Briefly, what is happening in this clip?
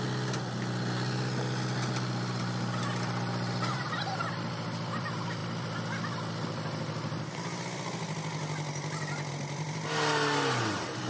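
A motor running at a steady speed.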